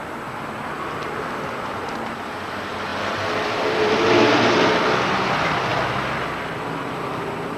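Street traffic noise, with a vehicle passing that swells to a peak about four and a half seconds in and fades away.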